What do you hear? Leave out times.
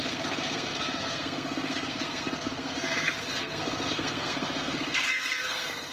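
Homemade circular saw bench running steadily, its blade ripping teak planks.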